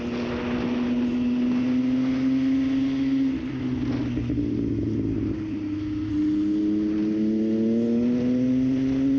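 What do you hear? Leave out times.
MV Agusta Brutale motorcycle engine heard through its Corse three-outlet exhaust while riding, pulling up in pitch through the gears with a drop back at each gear change.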